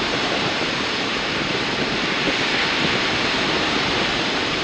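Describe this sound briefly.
Wind buffeting the microphone over surf on a rough sea, a steady rushing noise with a few brief clicks.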